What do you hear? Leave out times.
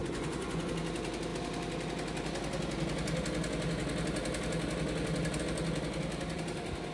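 Two-head computerized embroidery machine stitching, its needles striking in a fast, steady rhythm over the continuous hum of the machine.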